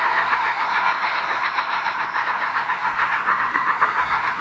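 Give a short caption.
Sound decoder of an H0-scale Roco BR 86 steam tank locomotive model playing an even, rhythmic steam chuffing through its small speaker, with rail running noise as the freight train goes by. The chuffing slowly fades as the locomotive moves away.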